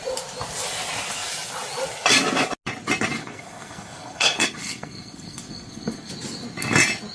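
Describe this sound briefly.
Metal cookware clanking as a pot is stirred, lidded and lifted off a wood fire with tongs: about five separate sharp clanks of metal on metal.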